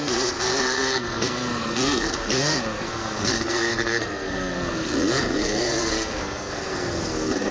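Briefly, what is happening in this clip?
Yamaha YZ250 two-stroke dirt bike engine under hard riding, its pitch climbing and dropping over and over as the throttle is opened and rolled off through the gears.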